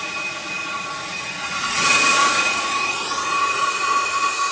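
Brazing torch flame running with a hiss and a steady high whistle while heating a brazed copper joint to free the expansion valve; the hiss swells briefly about two seconds in.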